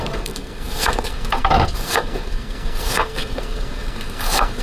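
Food being chopped with a knife: sharp single strikes at an uneven pace of about one a second, a few coming close together.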